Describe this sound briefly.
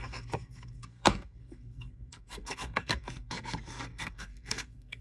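Scissors snipping through thick cardstock of about 280 gsm in a quick irregular series of short crisp cuts, with the card rustling and rubbing as it is handled.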